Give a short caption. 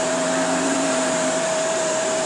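Shark Powered Lift-Away upright vacuum cleaner running with a steady high whine over a motor-and-airflow rush.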